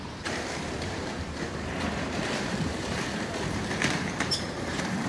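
Busy city street noise with passing road traffic: a steady noisy hum that steps up sharply in level about half a second in, with a few light clicks later on.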